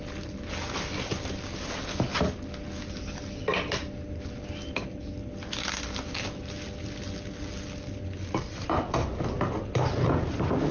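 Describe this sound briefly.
Bubble wrap and cardboard packaging rustling and crinkling as items are unwrapped, with a couple of sharp clicks.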